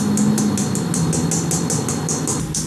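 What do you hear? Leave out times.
Fine-mesh metal sieve being tapped by hand to sift cake flour into a bowl.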